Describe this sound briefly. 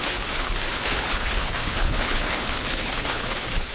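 Stiff Cuben fiber pack liner crinkling as it is folded and rolled closed by hand, a dense crackle of many small clicks.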